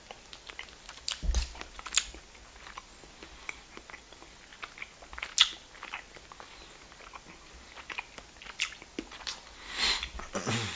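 A person chewing a small gummy candy close to the microphone: scattered wet mouth clicks and smacks, with a dull thump about one and a half seconds in.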